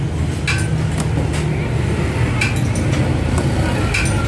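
Steady low rumble of background noise with several sharp metallic clinks, spaced irregularly about a second apart.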